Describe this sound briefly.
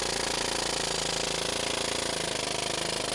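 Pneumatic needle scaler, its air hammer driving the steel needles against the rusty, greasy side of a Caterpillar 3406 diesel engine block to knock off rust and old grease. After a short first burst and a brief pause, it runs continuously and loud as hell, like shooting a machine gun.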